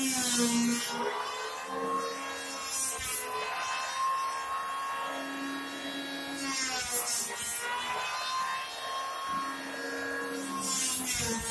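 Electric hand planer running steadily and cutting wood in four passes, about every three to four seconds. Each cut brings a burst of hissing shaving noise while the motor's pitch dips under the load.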